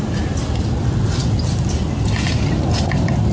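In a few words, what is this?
crackling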